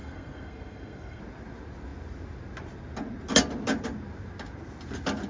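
Steady low hum of a hotteok stall, then from about halfway several sharp clicks and knocks of cooking utensils working the pancakes on the griddle.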